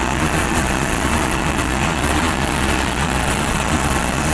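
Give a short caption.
Vintage fire engines running their pumps, a steady engine drone under a rush of spraying water streams.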